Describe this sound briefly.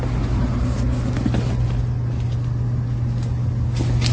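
A steady low hum.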